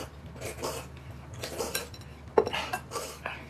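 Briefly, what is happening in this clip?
Eating from bowls: chopsticks and spoons clicking against the dishes now and then, with chewing. The sounds are faint and scattered.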